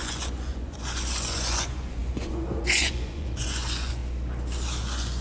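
A plastic spatula scraping a thick sand-and-resin spall repair mix along a concrete floor joint to strike it off level, in about five separate strokes.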